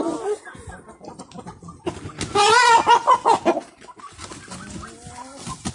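Light Brahma chickens clucking, with one loud, drawn-out call with a wavering pitch about halfway through.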